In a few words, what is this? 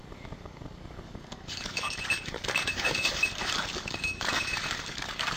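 dog bell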